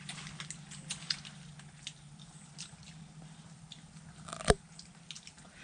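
Cooked hermit crab shells being cracked, bitten and chewed, making scattered small crunches and clicks, with one sharp loud crack about three-quarters of the way through. A steady low hum runs underneath.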